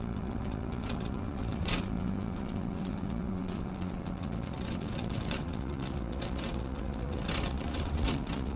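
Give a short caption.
Optare Solo SR single-deck bus heard from inside the saloon while driving.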